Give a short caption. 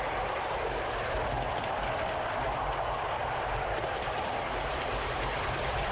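Ride-on miniature railway train running steadily along the track, with continuous wheel and rail noise.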